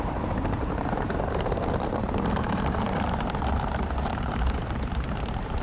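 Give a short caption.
Steady outdoor city background noise with a heavy low rumble, like distant traffic.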